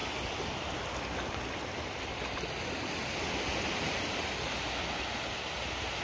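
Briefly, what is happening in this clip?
Shallow surf washing in and out over a flat sandy beach, a continuous wash of small waves that swells and eases gently, with a low rumble of wind on the microphone.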